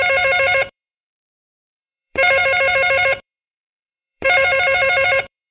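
Telephone ringing: three rings of about a second each with short silences between, each ring a fast, even trill.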